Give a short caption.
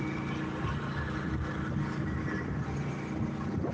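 A small engine running steadily on a bowfishing boat, a constant low hum that holds the same speed throughout.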